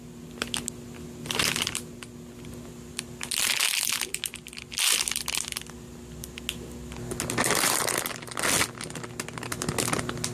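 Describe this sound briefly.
Clear plastic bags crinkling in irregular bursts as packaged squishy toys are handled and turned over, over a faint steady hum.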